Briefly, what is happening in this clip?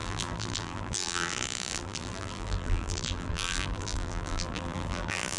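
Heavy battery cable being pulled and fed along the engine bay, rubbing and scraping against the bodywork in four short bursts.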